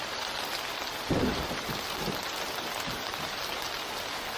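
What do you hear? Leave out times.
Rain falling steadily on a concrete pavement, a constant hiss of drops on the wet, puddled surface. A few brief low rumbles come through it.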